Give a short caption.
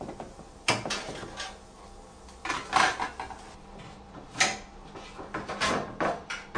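Hand snips cutting a pressed sheet of thin metal.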